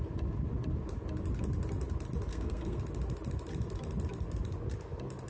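Small plastic monkey toy's gear mechanism clicking rapidly and evenly, a mechanical ratcheting run that starts about a second in.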